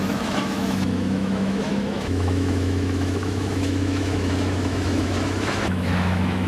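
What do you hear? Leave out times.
Demolition excavator's diesel engine running under changing load while its hydraulic grab crushes and tears apart the brick and timber of an old house.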